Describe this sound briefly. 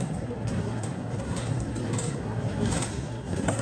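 Inside a Mercedes-Benz Citaro O 530 city bus on the move.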